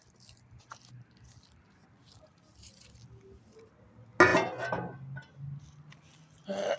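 A man coughing: one loud cough about halfway through, then two shorter coughs close together near the end.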